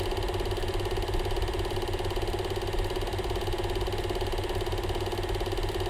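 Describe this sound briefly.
Film projector running steadily: a fast, even mechanical clatter over a constant hum.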